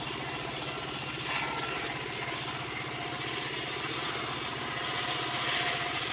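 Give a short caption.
Single-cylinder stationary diesel engine running steadily, driving a large circular saw on a homemade sawbench.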